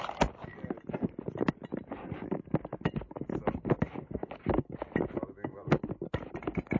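Phone microphone handling noise: rapid, irregular knocks and rubbing as the phone is juggled in one hand and brushes against skin, with muffled talk underneath.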